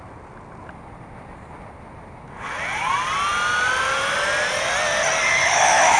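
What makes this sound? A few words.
quadcopter drone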